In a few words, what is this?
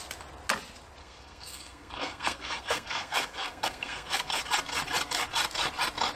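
hand saw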